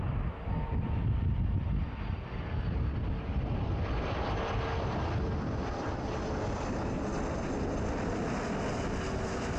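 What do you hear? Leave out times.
Airbus A330-300 jet airliner on landing approach.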